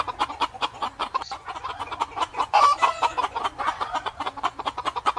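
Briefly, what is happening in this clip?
A flock of chickens clucking continuously, with a few louder falling squawks.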